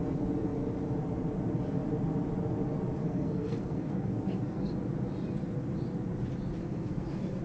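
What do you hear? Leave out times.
Steady low rumble of outdoor background noise, even and unbroken.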